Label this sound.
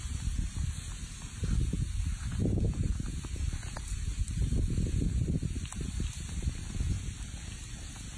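wind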